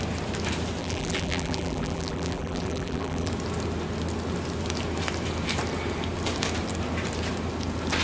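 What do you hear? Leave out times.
Freshly roasted peanuts cooling on newspaper, giving off sparse small ticks and crackles.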